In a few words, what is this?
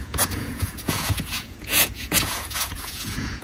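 pencil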